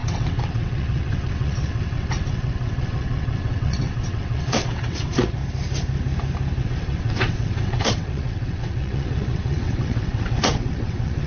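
Piezo igniter of a Dometic caravan fridge clicking four times, two close together and then two a few seconds apart, as the gas burner is being lit. Under the clicks runs a steady low, engine-like hum.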